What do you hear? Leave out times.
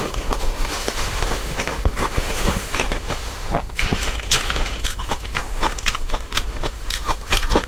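Close-miked chewing of a bite of fried bean-sprout spring roll (lumpiang togue), with irregular crunches and wet mouth clicks.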